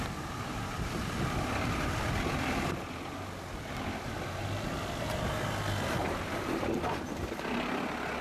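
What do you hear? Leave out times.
Toyota Land Cruiser's diesel engine working under load as the 4x4 crawls over rock ledges, its revs rising and falling, with a couple of sharp knocks.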